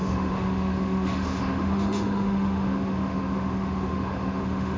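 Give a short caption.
Labrie split-body garbage truck's engine idling steadily while parked.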